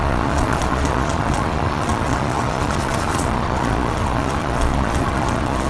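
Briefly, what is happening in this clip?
Paintbrush bristles scratching softly against the canvas in repeated short strokes, over a steady low hum.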